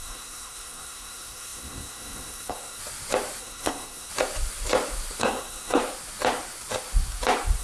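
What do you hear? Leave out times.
Chef's knife chopping a red onion on a plastic cutting board.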